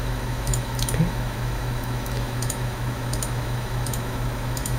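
Computer mouse clicking: about seven or eight sharp, spaced-out clicks, some in quick pairs, over a steady low hum.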